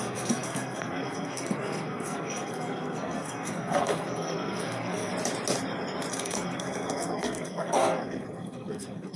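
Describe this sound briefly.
Hands handling dried fish fillet and nori sheets on an enamel plate: light scraping with scattered clicks and taps against the plate.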